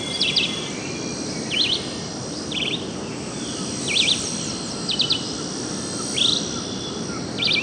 Pedra Grande, Cantareira - São Paulo - Brazil Atlantic Forest - Pedra Grande - city overview